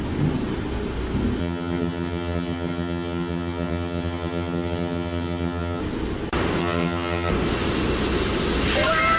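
Steady low rumble of a moving vehicle. About six and a half seconds in it breaks off abruptly and comes back brighter, and near the end a few tones glide downward in pitch.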